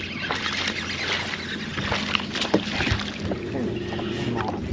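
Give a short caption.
Steady low hum of a bass boat's electric trolling motor.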